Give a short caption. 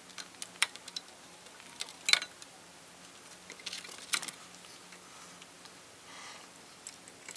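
Scattered light clicks and small rattles of parts and tools being handled on a workbench, in irregular clusters, over a faint steady hum.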